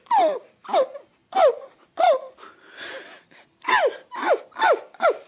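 A person laughing hard in rapid, falling 'ha' bursts, with a gasping, wheezy breath in the middle, after which the bursts come faster.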